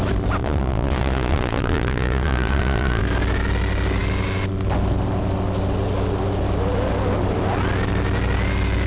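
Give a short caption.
FPV quadcopter's electric motors whining, their pitch rising and falling as the throttle changes, over a steady low electrical buzz.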